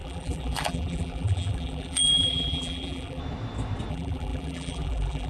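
Two sharp metallic clicks about half a second in, then a small metal tool strikes metal with a bright ding that rings out for about a second. Under it all runs the steady low blowing hum of a hot air rework station.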